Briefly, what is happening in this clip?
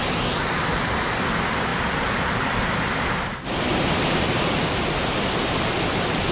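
Small waterfall pouring over mossy rock into a pool.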